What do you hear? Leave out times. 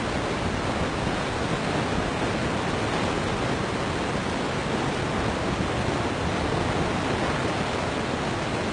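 A loud, steady, unchanging hiss like static, spread evenly from low to high pitches; no hyena calls or other distinct sounds stand out.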